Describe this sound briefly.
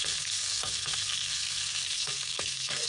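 Chopped garlic sizzling in hot oil in a wok while it fries until golden and crisp.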